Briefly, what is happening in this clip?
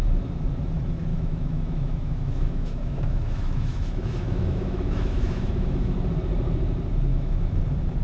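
Car driving along a paved road: a steady low rumble of tyres and engine, heard from the moving car.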